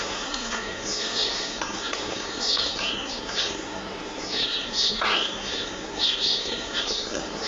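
Bird chirps: irregular clusters of short, high, quickly falling calls, with a few sharp clicks between them.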